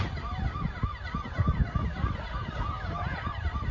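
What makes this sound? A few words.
siren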